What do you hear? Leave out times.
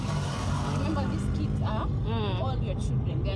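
Steady low rumble of a car driving, heard from inside the cabin, under people talking.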